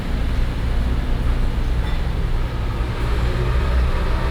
Guangming St., Xindian Dist., New Taipei City - Beef noodle shop
Beef noodle shop
New Taipei City, Taiwan, 5 December 2016